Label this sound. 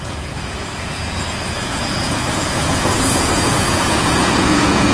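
steam train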